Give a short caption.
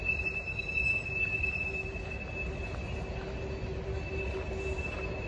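Loaded CSX stone-train hopper cars rolling past with a steady low rumble.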